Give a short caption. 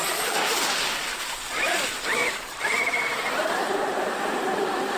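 Traxxas X-Maxx brushless electric RC monster truck driving through shallow muddy water.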